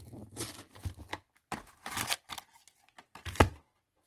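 Foil trading-card packs being taken out of a cardboard hobby box: wrappers crinkling and rustling in short bursts, with the cardboard handled. The loudest crackle comes about three and a half seconds in.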